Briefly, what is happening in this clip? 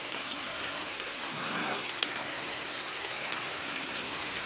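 Rain falling steadily: a continuous hiss dotted with many small drop ticks.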